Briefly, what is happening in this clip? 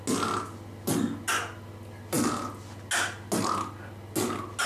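Solo beatboxing.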